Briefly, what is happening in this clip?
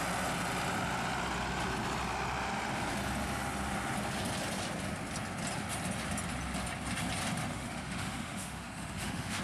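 Zetor Crystal 10145 tractor's diesel engine running close up as it drives past pulling a silage trailer.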